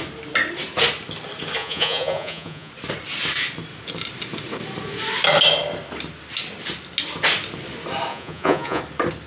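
Scattered clinks and knocks of kitchen utensils and metal containers being handled, with the loudest knock about five and a half seconds in.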